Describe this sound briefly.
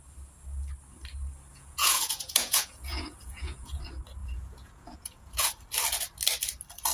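Close-miked eating: crunching and chewing of a crisp white cracker alongside rice, in several short bursts of crackling bites.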